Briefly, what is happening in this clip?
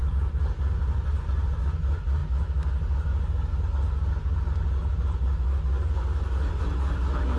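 2014 Chevrolet Camaro SS's 6.2-litre V8 idling steadily with a loud, low, even pulse.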